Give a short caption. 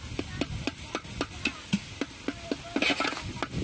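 A metal spatula scraping and clinking against a wok (kadai) in a fast, even rhythm as a curry's spice paste with chopped tomato is stirred and fried, over a low sizzle.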